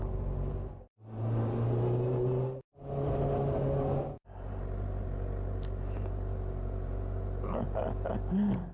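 Kawasaki ZX-6R 636 inline-four motorcycle engine running at low revs while riding, rising slightly about one and a half seconds in. The sound is cut into several pieces by abrupt drops to silence, and a few short sharp sounds come near the end.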